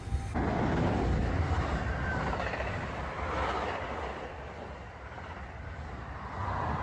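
NJ Transit double-deck Multilevel passenger coaches passing close at speed: a steady rush of steel wheels on rail over a deep rumble. The sound starts abruptly about half a second in and swells and eases as the cars go by.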